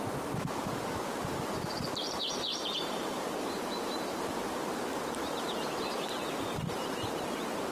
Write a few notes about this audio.
field recording in the forest behind the Hiukkavaara school, in collaboration with Hiukkavaaran koulu